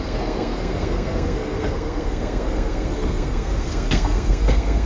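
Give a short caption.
Running noise of a passenger train heard from an open coach doorway, with its wheels rolling and rattling over the rails.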